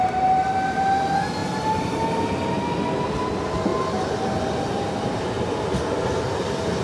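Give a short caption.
PESA ED74 electric multiple unit pulling away from a station platform and accelerating. Its traction drive whines in several tones that climb steadily in pitch, stepping up a couple of times, over a growing wheel and rail rumble.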